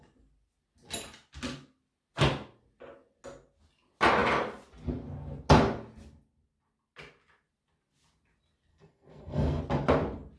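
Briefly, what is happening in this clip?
Hands taking apart a Husqvarna chainsaw on a wooden table: short plastic clicks and knocks throughout.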